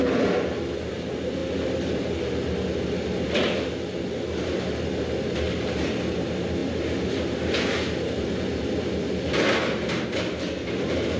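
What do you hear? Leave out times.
Steady, loud low rumble of large stockpots on high-output gas burners, the nearest pot of rice at a foaming rolling boil, with a few short clicks and knocks scattered through it.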